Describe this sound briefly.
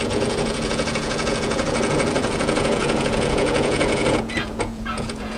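Industrial sewing machine stitching a seam at a fast steady run.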